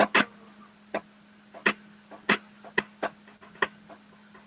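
Dry-erase marker clicking and tapping on a whiteboard as words are written: about eight short, faint, irregularly spaced clicks over a low steady hum.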